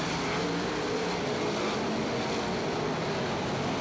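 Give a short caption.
A pack of sprint cars' V8 engines racing on a dirt oval, a steady loud drone whose pitch keeps rising and falling as the cars power down the straights and back off into the turns.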